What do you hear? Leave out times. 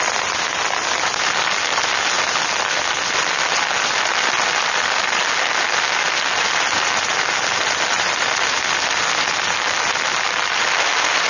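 Steady rain falling, an even, dense patter.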